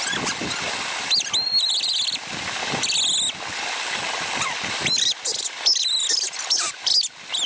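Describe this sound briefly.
Waterfall water rushing in a steady hiss.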